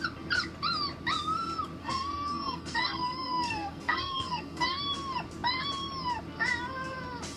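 Puppies howling, played back from a video: a run of about eight short howls, each rising and falling in pitch, roughly one a second.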